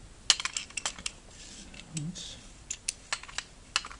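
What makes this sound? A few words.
caliper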